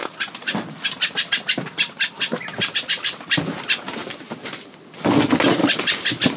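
A big trapped bird flapping its wings in quick, repeated beats, with a louder, denser flurry from about five seconds in to near the end.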